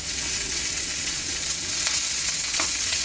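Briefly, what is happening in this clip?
Chopped green onions and sausage sizzling in a small square non-stick frying pan while being stirred with a silicone spatula.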